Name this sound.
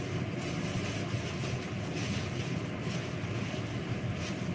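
plastic bag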